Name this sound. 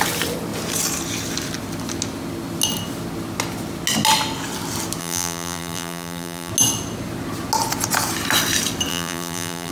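spoon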